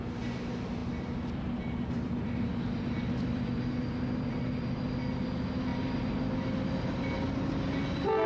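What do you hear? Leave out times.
CSX diesel locomotives pulling a freight train and accelerating, their engine rumble rising slowly in pitch.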